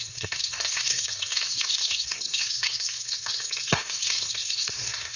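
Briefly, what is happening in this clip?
Dried danggit (rabbitfish) sizzling in hot oil in a metal wok, with a slotted spatula scraping and tapping against the pan as the fish are turned.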